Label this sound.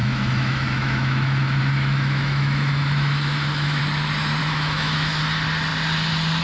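jet engine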